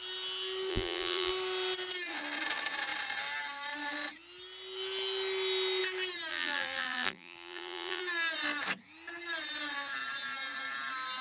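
Handheld rotary tool with a thin cut-off disc cutting sheet steel: a high motor whine over grinding noise, in four runs with short stops between. The pitch sags under load and winds down each time it is released.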